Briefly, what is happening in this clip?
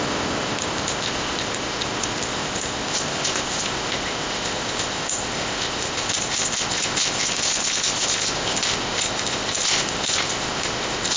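Hand screwdriver tightening a bolt into a lock nut held by a small wrench, on a quadcopter's motor mount and boom.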